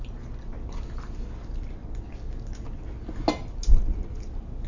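People eating chicken wings: soft wet chewing and smacking sounds and scattered small clicks as the meat is pulled from the bones by hand, with one louder sharp click about three and a half seconds in.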